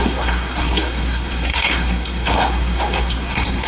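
Kitchen scissors clicking and snipping against the hard shell of a large cooked lobster's arm in scattered, irregular clicks, the loudest about two seconds in. The blades are making no headway on the thick shell.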